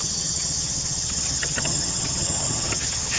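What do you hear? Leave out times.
Steady high-pitched insect drone in the forest.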